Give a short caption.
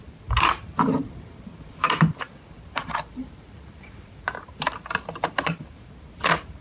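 LEGO puzzle box being handled: irregular plastic clicks and clacks as its brick panels are pushed, slid and snapped, some in quick clusters, with short pauses between.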